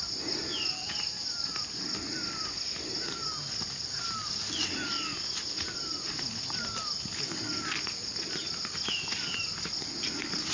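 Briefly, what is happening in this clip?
A steady, high-pitched drone of insects such as cicadas or crickets.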